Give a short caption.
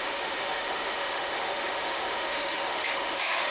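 Slide projector running with a steady fan hum.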